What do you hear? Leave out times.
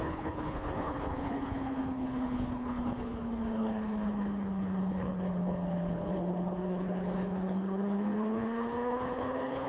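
Onboard sound of a Suzuki 1000cc superbike engine at racing speed.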